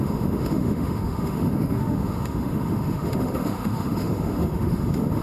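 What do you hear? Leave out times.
Wind buffeting a handlebar-mounted GoPro Hero 2 on a moving bicycle: a steady low rumble of rushing air and road noise, with a faint thin whine running through it.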